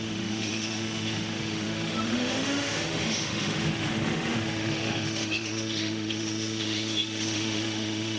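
Street traffic with a motorcycle engine running steadily at idle; about two seconds in, a vehicle's engine rises briefly in pitch as it revs.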